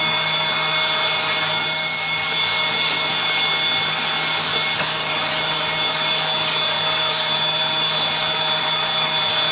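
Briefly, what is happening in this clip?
A CNC lathe's live-tool spindle milling a metal part with coolant, a steady machining whine with several held tones and a high hiss.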